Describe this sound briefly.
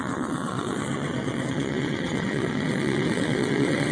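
Piper PA-18-150 Super Cub's four-cylinder Lycoming O-320 engine and propeller running at low power while the tow plane taxis, its level rising and falling slightly.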